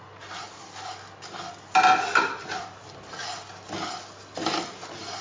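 Whole cumin and coriander seeds tipped into a dry non-stick frying pan, then stirred with a plastic spatula: repeated rustling scrapes of seeds across the pan, the loudest about two seconds in. The seeds are being dry-roasted with no oil.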